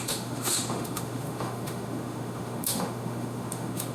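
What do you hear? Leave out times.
Close mouth sounds of eating a turkey neck by hand: chewing and smacking as meat is pulled off the bone, with scattered short sharp clicks.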